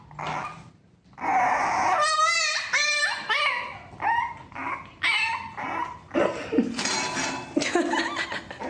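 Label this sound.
puppy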